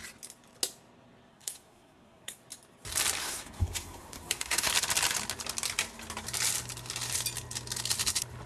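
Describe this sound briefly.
Small clicks and taps of a bamboo gimbap mat and utensils as a filled laver sheet is rolled and pressed tight.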